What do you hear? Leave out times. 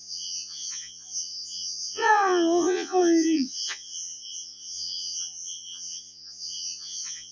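Crickets chirping in a steady night-time insect chorus of several high pitches.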